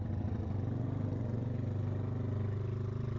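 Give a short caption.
Honda Tiger motorcycle's single-cylinder engine running steadily at low revs through a CJDW aftermarket racing muffler, with a deep, even exhaust note.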